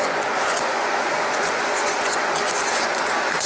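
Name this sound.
card pack wrapper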